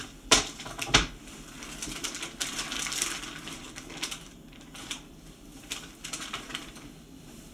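Two sharp knocks about half a second in, then a plastic zip-top freezer bag crinkling and rustling as a cooked roast is handled and lifted out of it, with a few light clicks after.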